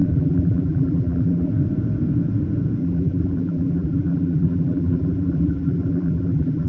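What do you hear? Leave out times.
Steady cabin noise inside a Boeing 737-800 in flight: a low, even rumble of the CFM56-7B jet engines and airflow, with a faint steady high whine over it.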